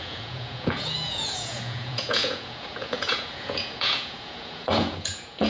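Sharp metallic clinks and knocks, about six spread over a few seconds, as a hand-operated hydraulic battery-cable crimper is handled and the crimped lug is taken out of its die. A short high-pitched squeak comes about a second in.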